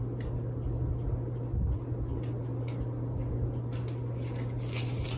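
Steady low hum with a soft low thump about one and a half seconds in and a few faint clicks.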